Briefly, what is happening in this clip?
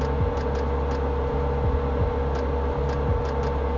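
Steady electrical hum with a steady high whine from soldering bench equipment running, with faint scattered ticks as copper desoldering braid and a soldering iron wick solder off a flash drive controller's pads.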